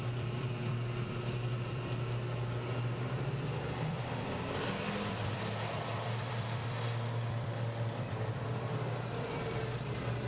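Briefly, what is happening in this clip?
Powermatic model 87 20-inch variable-drive vertical band saw running with no load: a steady motor and drive hum.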